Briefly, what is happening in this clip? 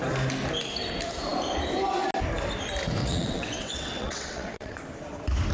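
Table tennis balls ticking on tables and bats at irregular intervals across a sports hall, with a few louder low thumps.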